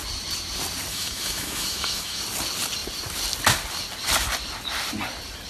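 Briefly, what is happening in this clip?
A few isolated sharp cracks over a quiet outdoor background.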